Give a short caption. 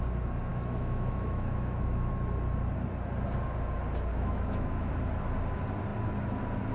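MTR M-train (Metro-Cammell electric multiple unit) heard from inside the car as it leaves the platform.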